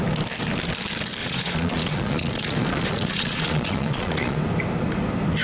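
Plastic cookie wrappers being crinkled and torn open, a dense, continuous run of crackles.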